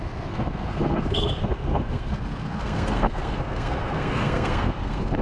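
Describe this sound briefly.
Ride in a battery-powered e-rickshaw (toto).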